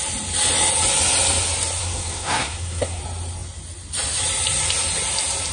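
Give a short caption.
Water squirted from a plastic bottle onto a heated exhaust stud and cast-iron cylinder head, hissing and sizzling into steam in about three squirts. The quench cools the seized stud so it can be worked free.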